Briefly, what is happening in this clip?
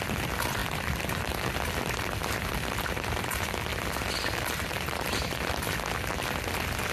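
Steady rain falling, a continuous hiss dense with small drop hits.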